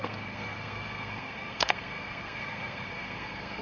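Smartphone camera shutter sound, a quick double click, heard twice: about two seconds in and again at the very end, over a faint steady hum.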